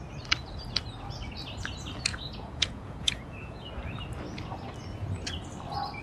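Mouth sounds of someone eating glass noodles: a string of sharp, wet clicks and smacks as she chews, with faint bird chirps behind.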